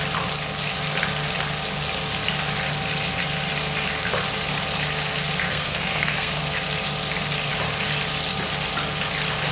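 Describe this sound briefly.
Fish frying in hot oil in a pan, a steady sizzling hiss, with a few light clicks of metal tongs against the pan as the pieces are turned. A steady low hum runs underneath.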